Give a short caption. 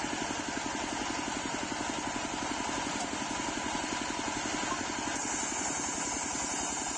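Stationary engine running steadily, belt-driving a table circular saw as a teak log is fed through the blade.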